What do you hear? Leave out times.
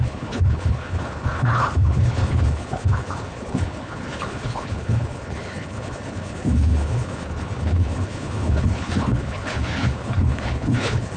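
Coloured pencil scratching faintly on a colouring-book page in small circular shading strokes, with soft irregular bumps of the hand and paper.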